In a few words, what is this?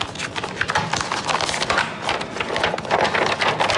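paper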